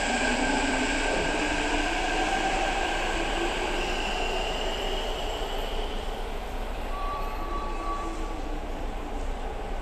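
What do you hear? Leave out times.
Electric subway train pulling out of an underground station. Its motor whine rises in pitch and fades as it accelerates away, with wheel squeal.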